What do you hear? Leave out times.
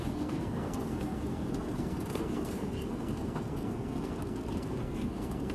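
Cabin noise of a four-engine Airbus A340-600 on its landing roll: a steady loud rumble of engines and wheels on the runway, with scattered rattles and clicks from the cabin.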